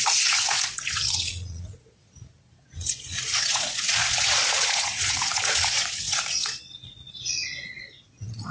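Hands sloshing and squeezing wet red dirt in a basin of muddy water, then crushing a dry lump of red dirt so that it crumbles and trickles down into the water. A brief high chirp sounds near the end.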